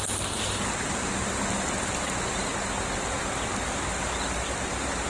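Steady rushing outdoor noise of wind and flowing river water, with no distinct splash or knock.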